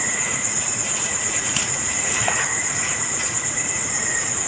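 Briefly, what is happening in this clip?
Crickets and other insects trilling steadily and faintly in a high pitch.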